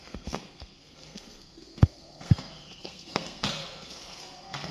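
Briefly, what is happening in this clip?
Scattered hollow knocks of plastic ball-pit balls being handled, dropped and bouncing on a tiled floor and against a metal basin.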